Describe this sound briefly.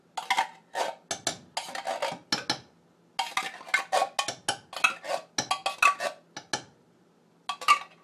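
A metal utensil scraping and knocking against the inside of a tin can, many quick strokes in clusters with short pauses, as sticky condensed soup is scraped out.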